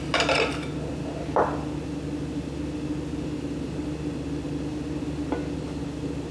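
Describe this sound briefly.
Metal icing knife spreading cream cheese frosting on the sides of a cake.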